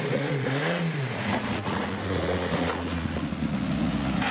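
Old farm tractor's engine being revved up and down in quick swings, then held at a steady high speed as the tractor drives off.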